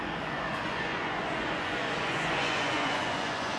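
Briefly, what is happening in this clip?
Electric trolleybus on overhead wires.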